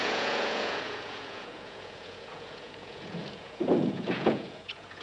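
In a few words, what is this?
footsteps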